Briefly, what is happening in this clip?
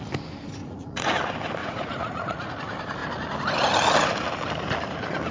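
Electric RC monster truck driving off over snowy pavement on screw-studded tyres.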